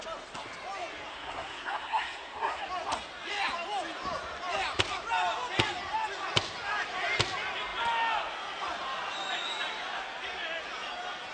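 Shouting voices of cornermen and crowd around a boxing ring, with about five sharp smacks of gloved punches landing between three and seven seconds in.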